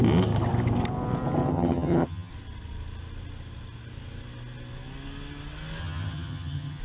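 An ATV engine running hard stops abruptly about two seconds in. A snowmobile engine then runs steadily and more quietly, its pitch slowly rising.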